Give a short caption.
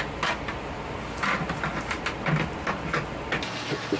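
Light, irregular clicks and taps of 3D-printed plastic parts knocking together as a printed base is pressed and shifted into place inside a printed lampshade.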